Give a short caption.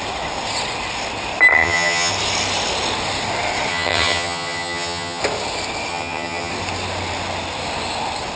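1/8-scale nitro RC off-road buggies running around a dirt track, heard as a steady distant background.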